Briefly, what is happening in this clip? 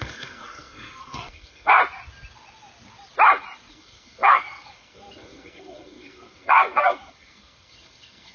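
A dog barking in short, sharp barks.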